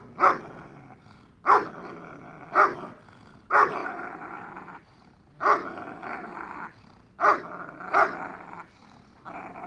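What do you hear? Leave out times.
A dog barks aggressively in protection training as a helper provokes it with a cloth. There are about eight sharp barks, several close together.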